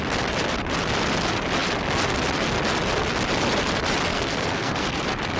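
Wind buffeting the microphone: a loud, steady rush of noise with a heavy low rumble.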